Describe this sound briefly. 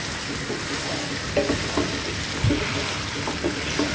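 Boiled chicken feet frying and sizzling in a nonstick pan while being stirred, with scattered light knocks of the utensil against the pan.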